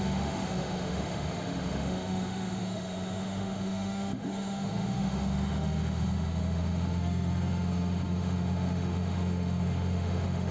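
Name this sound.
dump truck engine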